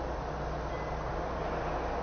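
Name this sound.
room tone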